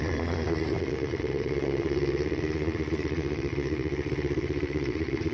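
CFMoto NK400's parallel-twin engine running at low revs as the motorcycle rolls slowly, with a fast, even pulsing to its note.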